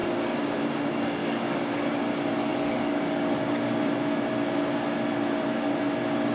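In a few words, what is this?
hum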